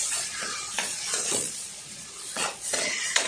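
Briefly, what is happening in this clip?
Steel ladle stirring and scraping chicken and tomato puree in a hot metal wok.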